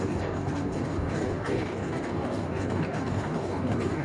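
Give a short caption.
Miniature railway train running steadily along its narrow-gauge track: a constant engine drone with the wheels clicking and rattling on the rails.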